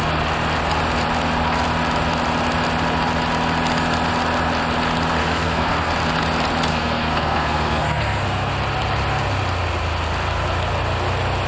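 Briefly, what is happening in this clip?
A vehicle's engine runs steadily while driving over a dirt and gravel track, with tyre and road noise underneath.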